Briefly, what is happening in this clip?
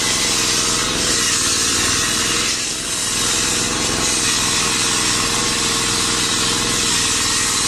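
Circular saw blade ripping lengthwise through a waru log, with the single-cylinder stationary diesel engine that drives it running steadily underneath. The sawing goes on continuously, easing briefly several times as the log is fed.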